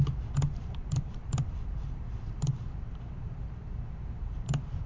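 Scattered, irregular clicks of a computer mouse and keyboard, about a dozen sharp separate clicks over a low steady hum.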